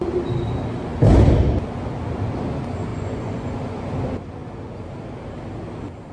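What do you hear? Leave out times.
Steady hiss of room noise that jumps up and down in level a few times.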